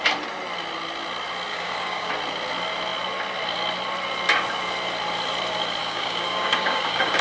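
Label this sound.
excavator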